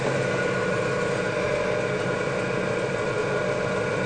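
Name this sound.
band saw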